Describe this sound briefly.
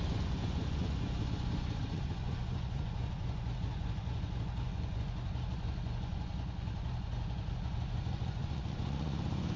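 1971 Harley-Davidson XLH Sportster's 883 cc Ironhead V-twin running under way, fitted with a modern CV carburetor.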